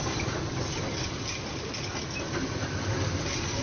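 Diesel engine of an Ashok Leyland ten-wheeler goods truck running steadily with a low hum under road and cab noise, heard from inside the truck.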